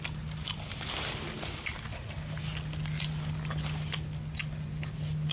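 A person biting and chewing cooked fish eaten by hand, with irregular wet smacks and sharp clicks close to the microphone.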